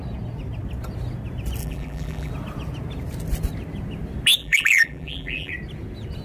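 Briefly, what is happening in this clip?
Red-whiskered bulbul singing.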